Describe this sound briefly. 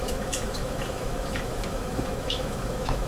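Close-up eating sounds from a person picking meat off a spicy rabbit head with her fingers and chewing it. Scattered wet clicks and smacks sound over a steady background hiss.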